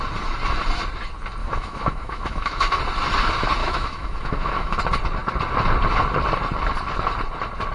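Wind buffeting a pop-up ice fishing shelter: a steady, uneven rumble, with scattered small clicks from a spinning reel being handled.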